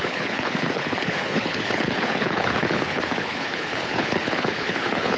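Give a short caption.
Heavy rain pouring steadily, a dense patter of individual drops hitting surfaces.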